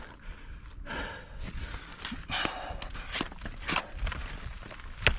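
A person breathing hard, with irregular crunching knocks of climbing gear on ice and snow.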